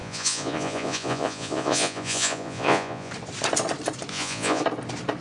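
Metal clicks, clinks and rattles as a mountain bike's rear wheel is unbolted with an Allen wrench and pulled out of the frame, with one sharper knock about three seconds in.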